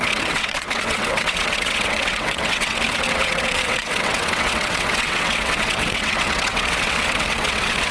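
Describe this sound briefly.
Steady rushing noise of a bicycle ride along a city street with car traffic, with a few sharp knocks here and there.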